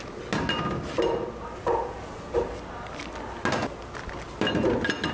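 Kitchen clatter: about nine sharp knocks and clinks of metal cookware and utensils, irregularly spaced, some ringing briefly.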